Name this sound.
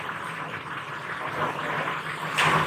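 room tone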